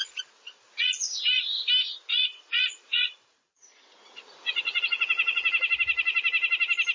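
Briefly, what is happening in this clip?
Red-breasted nuthatch calling and singing: a run of short separate calls.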